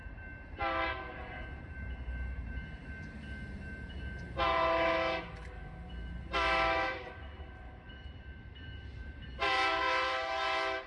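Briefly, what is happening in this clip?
BNSF diesel freight locomotive's air horn sounding as the train approaches.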